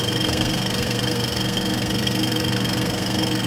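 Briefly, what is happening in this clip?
Film projector running: a steady mechanical whir with a constant hum.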